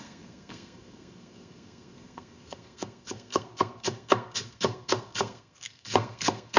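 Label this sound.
knife chopping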